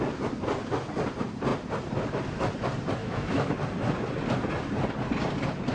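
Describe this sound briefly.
Pennsylvania Railroad 0-6-0 steam locomotive 643 working hard as it pulls its train past, its exhaust chuffing in a quick, even beat over a steady hiss of steam.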